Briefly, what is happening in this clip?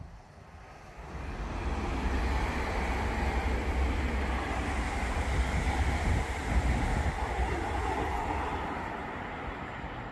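Electric multiple-unit passenger train passing at speed.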